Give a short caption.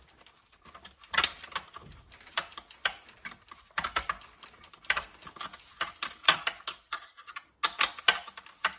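Hand screwdriver turning the screws that hold a plastic flyscreen to a motorcycle headlight cowl: irregular clicks, taps and short scrapes of the tool and the hard plastic parts being handled.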